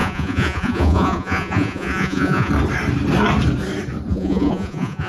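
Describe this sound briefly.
French Bulldogs making continuous dog noises, a rapid, unbroken string of short sounds.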